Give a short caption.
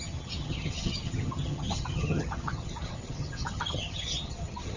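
Domestic fowl calling in a pen.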